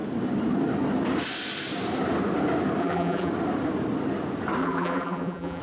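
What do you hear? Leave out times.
TE 1000 R/II horizontal stretch wrapper running a wrap cycle: the film ring turns around the package with a steady mechanical run and a thin high whine.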